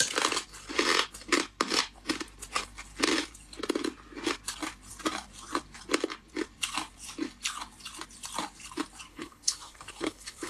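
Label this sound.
frost crunching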